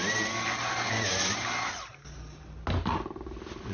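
Dyson V10 cordless vacuum with its bedding head running against a fabric cushion, a steady high whine with a hiss of suction, lifting dog hair out of the cloth. It cuts off about halfway through. Two sharp knocks follow close together about a second later.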